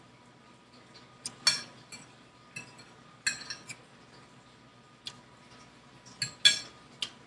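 Metal fork clinking and scraping against a dinner plate while eating: a scattered series of about ten sharp clinks and short scrapes, the loudest a little under one and a half seconds in and again near the end.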